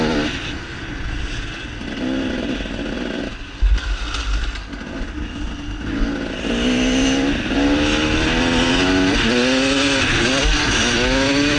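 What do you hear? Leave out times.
Dirt bike engine revving hard and shifting up through the gears, its pitch climbing and dropping again in repeated runs, under heavy wind noise on the helmet-mounted microphone. A few sharp thumps from bumps in the track.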